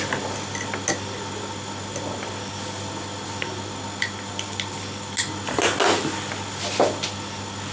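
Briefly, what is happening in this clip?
Scattered small clicks and taps of hands handling tools and a clear plastic box at a fly-tying vise.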